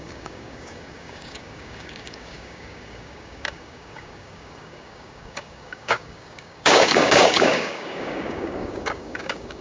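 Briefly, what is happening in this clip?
Side-by-side double-barrel shotgun (Stoeger Coach Gun Supreme) fired in two pairs of shots.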